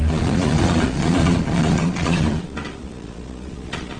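Fabric rustling and handling noise as a hobbled Roman shade is pulled down by hand, a scratchy rustle with small clicks that dies away about three quarters of the way through.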